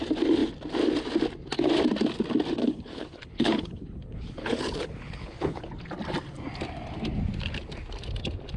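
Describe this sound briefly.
Irregular scraping, rustling and knocks of a fish being handled and stowed in an ice cooler, close to the microphone.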